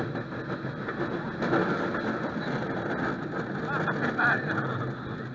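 Small family roller coaster train running along its steel track, heard from the front car: a steady rattle and rumble of the wheels with wind on the microphone, and a louder clunk about two seconds in.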